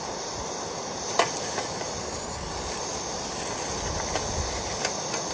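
Backpacking canister gas stove burning steadily under a frying pan, a constant hiss, with a sharp click about one and a half seconds in as the pan is handled.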